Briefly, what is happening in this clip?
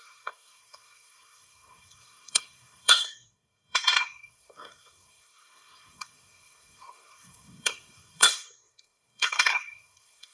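Hammer blows on hot steel while opening the eye of a forged axe head.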